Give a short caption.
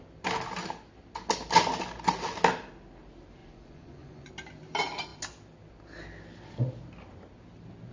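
Metal spoon clinking and scraping against a ceramic dinner plate while eating, in irregular bursts.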